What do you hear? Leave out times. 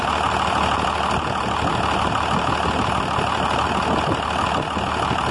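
Inline-six diesel truck engine idling steadily.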